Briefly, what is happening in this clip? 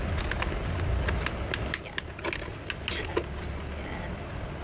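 A handbag being unpacked: rustling of its fabric dust bag and wrapping.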